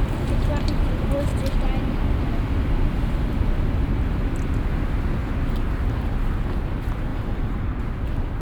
Another recording in the same area. The sound of loose slate stones inside the vineyard. In the background the traffic from the nearby main street and the voice of a child playing with the stones.
soundmap d - topographic field recordings and social ambiences